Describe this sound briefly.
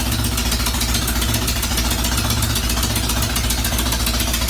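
Freshly rebuilt Norton Commando's air-cooled parallel-twin engine running steadily on its first start after the rebuild.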